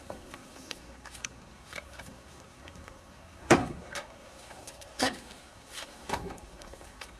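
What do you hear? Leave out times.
Trunk lock and lid of a 1970 Chevrolet Chevelle being worked open: a scatter of small clicks and knocks.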